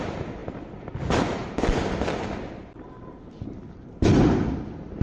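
Firecrackers going off: a string of sharp bangs, about five in all, the loudest about four seconds in.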